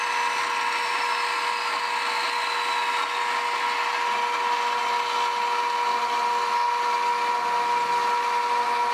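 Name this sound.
bandsaw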